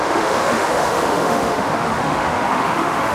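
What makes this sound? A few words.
rushing noise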